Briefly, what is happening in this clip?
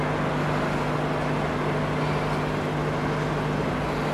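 Parked fire engine idling with a steady hum.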